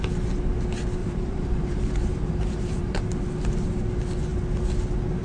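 Glossy 2016 Platinum baseball cards being slid one by one off a stack by hand: faint rustling and small ticks of card stock, with one sharper click about three seconds in.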